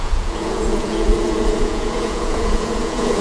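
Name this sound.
bee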